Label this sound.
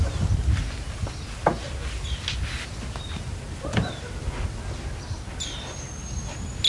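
outdoor ambience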